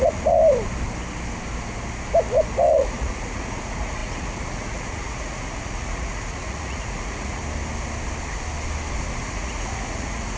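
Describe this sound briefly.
Spotted dove cooing.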